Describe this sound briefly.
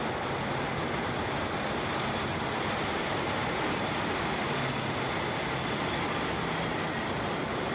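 A double-deck regional train hauled by a DB class 111 electric locomotive rolling along a station platform: a steady noise of wheels on rail, growing slightly louder.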